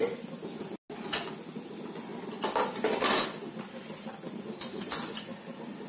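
Clinks and knocks of kitchen utensils and containers, a cluster of them about three seconds in and a few more near five seconds, over a faint steady sizzle of whole spices and fennel seeds frying in hot oil in a kadai.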